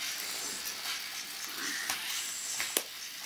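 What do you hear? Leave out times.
Wooden pieces of a birdhouse kit knocking lightly together as they are slotted into place.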